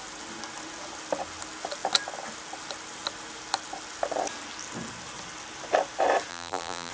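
Scattered small clicks and soft knocks of a glass dropper bottle being handled: the glass pipette goes back into the bottle and the dropper cap is closed, with a couple of louder handling knocks a little after five and a half seconds in.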